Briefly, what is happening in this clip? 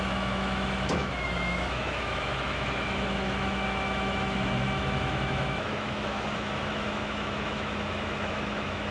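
Flatbed tow truck's engine running steadily, its hum dropping out and returning in stretches.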